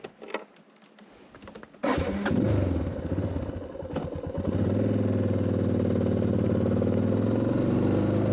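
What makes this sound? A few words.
motorcycle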